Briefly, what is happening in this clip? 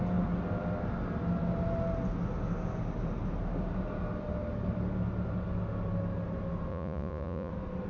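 Running sound inside a 221 series electric train motor car: the MT64 DC traction motors and gears whine under the floor over rail noise and a steady low hum.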